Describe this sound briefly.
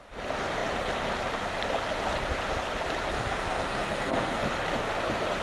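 River water rushing steadily through shallow rocky rapids.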